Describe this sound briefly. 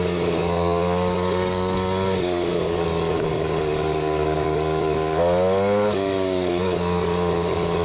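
Kawasaki KLX300R's single-cylinder four-stroke engine running under the rider. It pulls up through the revs with a pitch dip at each gear change and holds steady at cruising speed between.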